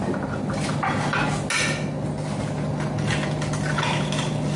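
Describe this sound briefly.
Knife and fork clinking and scraping on a ceramic plate while cutting crumb-fried fish.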